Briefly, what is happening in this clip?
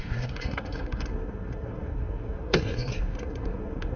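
Brittle objects shattering.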